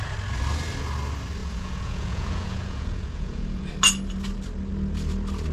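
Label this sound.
vehicle engine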